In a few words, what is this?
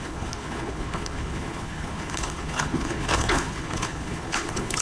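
wire nut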